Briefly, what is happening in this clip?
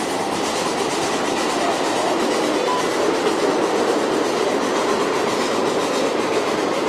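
Ridable miniature live-steam train rolling along its track: a steady rumble and clatter of the riding cars' wheels on the rails.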